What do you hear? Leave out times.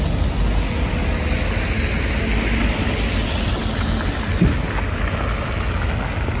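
Wind rushing over the microphone and a steady low rumble of road traffic.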